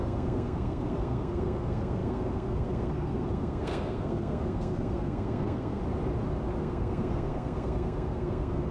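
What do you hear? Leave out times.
Long escalator running under a rider.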